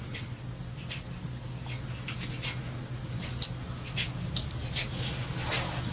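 Light, irregular clicks and taps of the small metal parts of a chainsaw carburetor being handled and fitted together by hand, with a brief rustle near the end, over a steady low hum.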